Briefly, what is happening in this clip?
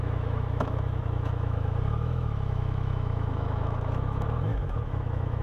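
Yamaha Tracer 900 GT's three-cylinder engine running steadily at low revs as the motorcycle creeps along at walking pace, with a few faint clicks.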